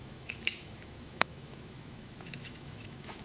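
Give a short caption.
Handling noise from a plastic neckband earphone headset and its cable: a string of sharp little clicks.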